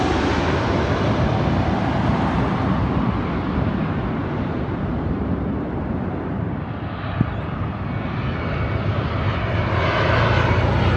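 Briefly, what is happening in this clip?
Jet airliners passing low overhead on landing approach.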